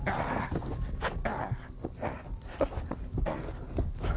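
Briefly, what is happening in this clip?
Scuffle with a live white-tailed buck on grass: hooves and feet thump and scrape irregularly as men wrestle the deer by its antlers and legs, with short grunts among the thumps.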